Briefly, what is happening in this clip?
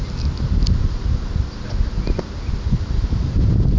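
Wind buffeting the microphone.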